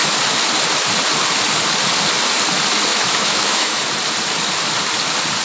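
Steady rushing of pond outflow water pouring down a small cascade into a pool, loud enough to make the spot noisy.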